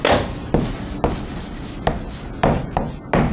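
Chalk writing on a blackboard: a faint series of about seven short, sharp taps and scratches as the letters are put down.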